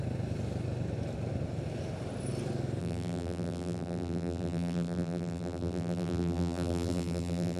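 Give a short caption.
Engine and road noise of a moving vehicle, running steadily as it travels along the road.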